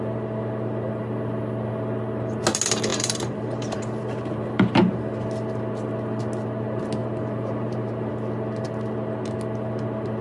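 Clinking clatter of a glass olive oil bottle and a plastic container handled on a glass cooktop, with a cluster of sharp clinks about three seconds in and a single knock near five seconds, then faint ticks. A steady low hum runs underneath throughout.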